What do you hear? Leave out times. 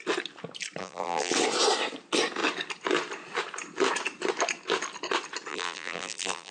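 Close-miked eating of spicy instant ramen.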